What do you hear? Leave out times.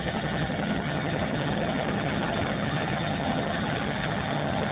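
Boeing CH-47 Chinook tandem-rotor helicopter running loud and steady, a high turbine whine held over the rotor noise.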